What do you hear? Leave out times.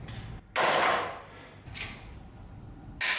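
A few knocks and handling sounds.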